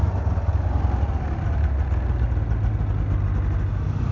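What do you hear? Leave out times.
Snowmobile engine running steadily while riding along a trail.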